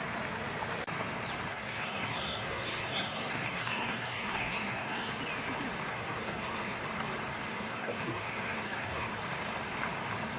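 A bird calling a quick run of short, high chirps from about half a second in until about five and a half seconds in, over a steady high-pitched hiss.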